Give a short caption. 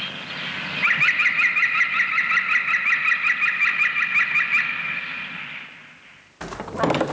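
Birds calling in a rapid, chattering stream, in three long stretches with short breaks between them.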